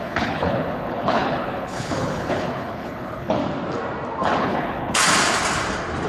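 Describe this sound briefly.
Padel rally.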